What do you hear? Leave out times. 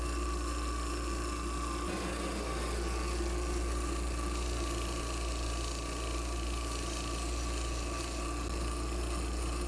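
Small bench belt sander running steadily while the metal sole of a golf club head is ground against its belt, finishing a bore-through shaft end flush with the sole.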